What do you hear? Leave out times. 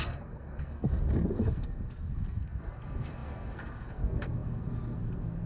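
Wind rumbling on the microphone, with scattered short metallic clicks and clanks of hand tools and climbing gear against the steel tower and dish mount.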